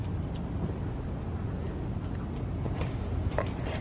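A few faint, irregular snips of grooming scissors trimming a puppy's leg hair, over steady low background noise.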